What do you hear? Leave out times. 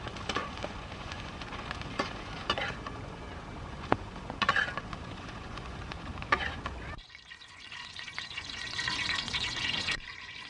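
Crickets frying in a wok over a wood fire: a metal spatula scrapes and clinks against the pan as they are stirred.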